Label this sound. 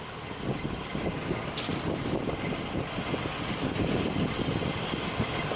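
fire truck engine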